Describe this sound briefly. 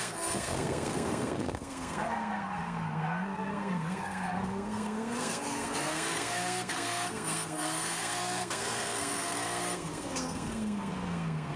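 Turbocharged Toyota 1JZ-GTE straight-six heard from inside the car, revving up and falling back again and again as it is driven hard, with stretches of loud rushing noise.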